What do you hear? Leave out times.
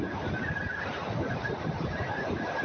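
Spinning reel cranked by hand to wind in line, its gears whirring close to the microphone.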